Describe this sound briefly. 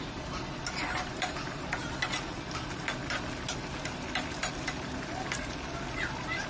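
Spatula stirring food in a cooking pan.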